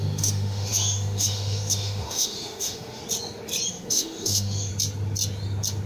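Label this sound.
wire brush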